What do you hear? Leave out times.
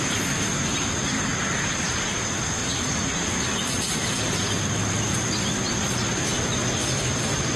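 Backyard outdoor ambience.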